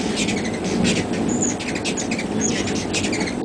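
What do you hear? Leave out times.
Hummingbirds giving many rapid, high, squeaky chip calls and twitters, short chirps following one another in quick succession with a few sharper clicks among them.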